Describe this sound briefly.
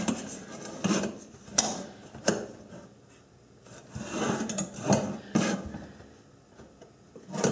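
A steel scriber scratching layout lines into the non-stick coating of a metal pie pan along a steel rule, in repeated scratching strokes, with light clicks of the rule against the pan.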